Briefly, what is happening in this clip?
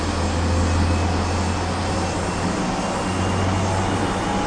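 Aoimori Railway 701 series electric train running between stations, heard from inside the car. A low motor hum steps up in pitch several times and a fainter whine slowly rises, while the running noise grows gradually louder as the train gathers speed.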